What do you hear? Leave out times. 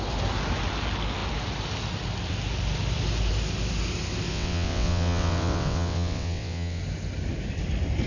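Gusty cyclone wind buffeting the microphone, a deep rumble over a steady hiss of rain.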